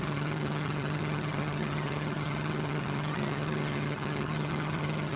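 Diesel engines of two tractors, a Sonalika 750 and a Mahindra Arjun 605, hitched back to back for a tug-of-war pull, running steadily with an even low drone.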